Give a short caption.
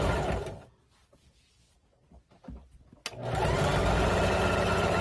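Electric sewing machine running at a steady fast speed, stitching the coils of a fabric-strip jelly roll rug.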